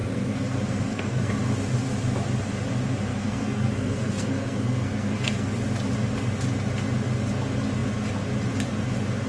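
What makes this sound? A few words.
kitchen fan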